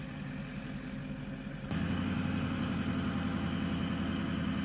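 Engine idling with a steady low hum, stepping up to a louder, fuller note about two seconds in.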